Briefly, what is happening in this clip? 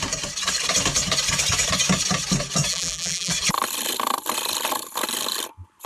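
Wire whisk beating an oil, vinegar and mustard dressing in a stainless steel bowl.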